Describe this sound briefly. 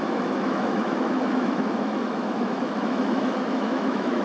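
Scania tractor unit hauling an excavator on a lowboy trailer, its engine and tyres getting louder as it approaches and passes close by.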